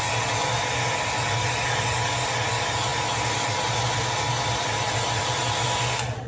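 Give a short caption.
Airbrush compressor running with a steady hum while an Iwata airbrush sprays paint.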